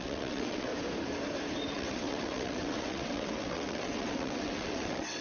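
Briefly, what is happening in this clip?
NSW 42 class diesel-electric locomotive 42103 running light past at low speed, its EMD sixteen-cylinder two-stroke diesel engine loud and steady.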